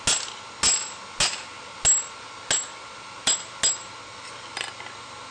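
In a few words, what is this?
hammer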